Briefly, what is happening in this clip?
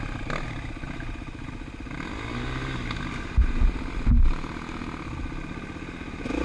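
Dirt bike engine running and revving up and down while riding a rough trail, with a few sharp thumps and clatter.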